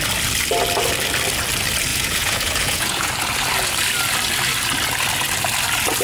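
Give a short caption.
A stream of water pouring steadily onto chunks of cut needlefish in a bamboo basket, splashing as hands rinse and turn the pieces.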